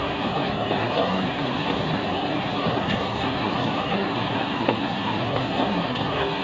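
Heavy rain falling steadily: a dense, even hiss of rain with a few sharper drop ticks here and there.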